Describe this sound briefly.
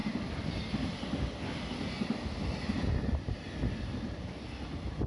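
Container freight train rolling through at speed: the rumble and clatter of wagon wheels on the rails with rushing air.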